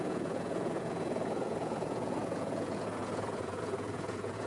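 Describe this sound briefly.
Helicopter in flight heard from inside its cabin.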